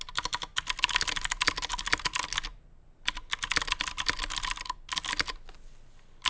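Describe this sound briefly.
Typing on an aluminium-cased iKBC MF108 mechanical keyboard with clicky Cherry MX Blue switches: fast runs of keystrokes broken by short pauses.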